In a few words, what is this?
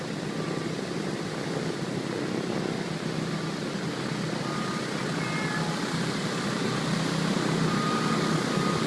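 aircraft engine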